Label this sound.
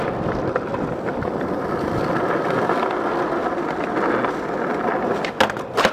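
skateboard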